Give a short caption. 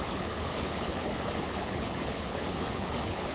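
Stream water rushing steadily over rocky cascades and small waterfalls.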